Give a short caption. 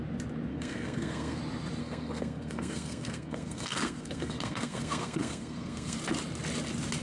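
A cardboard kit box being slit open with a hobby knife and opened by hand, with crinkling plastic parts bags and scattered sharp clicks and knocks.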